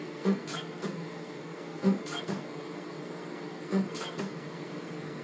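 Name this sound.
medical laser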